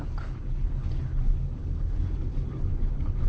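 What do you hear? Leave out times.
Steady low road and engine rumble inside a car cabin while driving along a village street.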